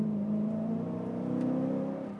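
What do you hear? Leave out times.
BMW E92 M3's 4.0-litre V8 with a Fabspeed X-pipe, high-flow catalytic converters and Agency Power exhaust, heard from inside the cabin.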